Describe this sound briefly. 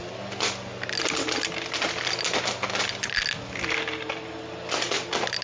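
Upright bagless vacuum cleaner running with a steady motor hum as it sucks up coins from a shag rug: the coins clink and clatter up through the machine in irregular sharp metallic clicks, some of them ringing.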